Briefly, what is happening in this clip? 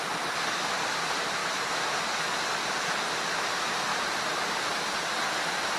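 A waterfall pouring as a thin curtain into its pool, heard up close from behind the falling water.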